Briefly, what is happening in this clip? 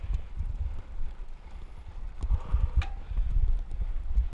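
Irregular low rumble of wind and road vibration on the microphone of a bicycle-mounted action camera.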